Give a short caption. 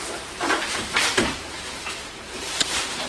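Someone rummaging in a clothes closet: irregular rustling and clattering of clothes and things being moved about.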